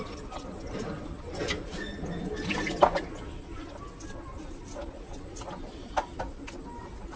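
Hands rubbing and scraping raw hilsa fish in a basin of water to loosen the scales: wet squelching, small splashes and drips, with scattered light clicks, one sharper about two and a half seconds in.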